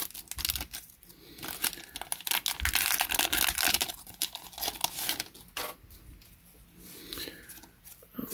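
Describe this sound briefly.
Foil wrapper of a Magic.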